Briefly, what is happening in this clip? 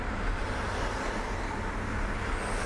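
Road noise inside a moving car's cabin.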